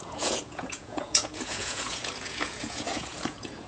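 Mukbang eating sounds: chewing and mouth noises with small clicks and crackles of hands picking food from a glass dish, and one sharper click about one and a half seconds in.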